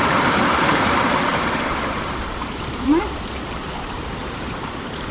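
Rushing river water, a steady hiss that drops lower about two seconds in. A brief rising vocal sound about three seconds in.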